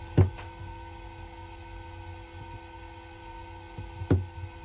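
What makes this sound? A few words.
spot welder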